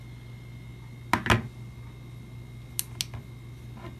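Two knocks of a plastic power bank on a wooden desk about one and a half seconds in, then two quick clicks of its side button about three seconds in: a double press that switches its built-in flashlight on. A steady low hum runs underneath.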